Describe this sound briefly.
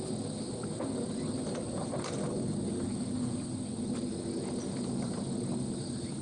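A few sharp knocks and clinks from a log hung on a chain in an elephant enclosure as the elephant pushes and kicks it with a hind foot.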